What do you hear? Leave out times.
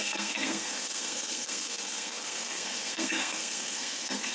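Vegetable Manchurian balls deep-frying in hot oil in a wok, sizzling steadily, with a perforated metal skimmer scraping and knocking against the pan now and then as it turns them.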